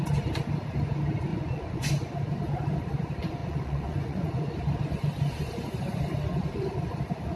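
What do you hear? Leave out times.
Steady low rumble of a ship's machinery heard in the galley at sea.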